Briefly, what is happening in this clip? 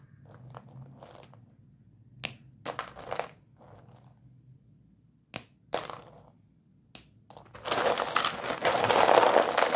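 Hundreds of short white Doms dustless chalk sticks clattering against each other and a plastic tub as a hand rakes through the heap.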